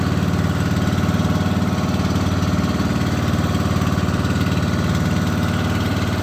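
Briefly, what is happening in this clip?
A small engine running steadily at idle, an even unbroken drone.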